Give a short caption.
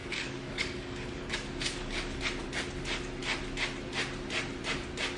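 Trigger spray bottle spritzing water onto curly hair in short hissing squirts.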